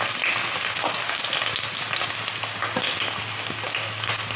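Chopped onions sizzling in hot oil in a pan, a steady hiss with scattered pops and crackles.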